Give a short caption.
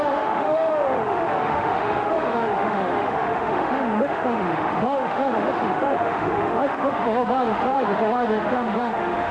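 Football crowd cheering a goal: a dense mass of shouting voices at a steady, loud level.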